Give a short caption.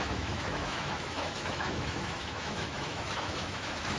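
Hailstorm: heavy rain and hail falling steadily, a dense hiss made of many small hits, with wind in the trees.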